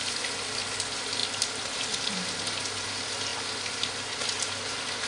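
Sliced onions frying in plenty of hot oil, a steady sizzle with scattered sharp crackles: the first stage of frying onions into crisp beresta.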